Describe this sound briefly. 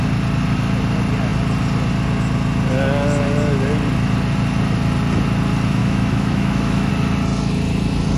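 Heavy pickup truck's engine running steadily while towing a loaded gooseneck trailer.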